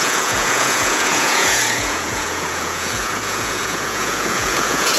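Motorcycle passing close on a narrow street, its engine and road noise rising to a peak about one and a half seconds in and then easing off, with low thumps through it.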